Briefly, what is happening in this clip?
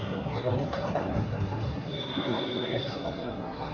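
A ball bouncing on a wooden sports-hall floor, with players' voices throughout and the echo of a large hall.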